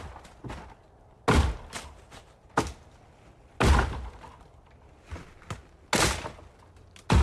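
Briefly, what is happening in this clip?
Hiking footsteps on a forest floor.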